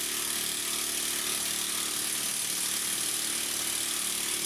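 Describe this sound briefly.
Makita 40V XGT high-torque cordless impact wrench hammering steadily and without a break as it drives a 16 mm by 200 mm (5/8 in by 8 in) screw into timber with no pilot hole, under heavy load.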